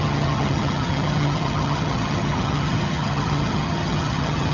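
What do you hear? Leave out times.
Street traffic.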